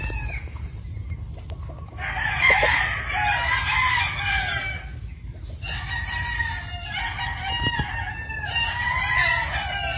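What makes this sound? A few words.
rooster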